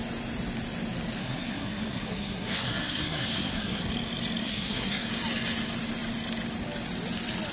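An engine idling steadily with a low, even hum. A brighter, higher-pitched noise joins about two and a half seconds in and fades a few seconds later.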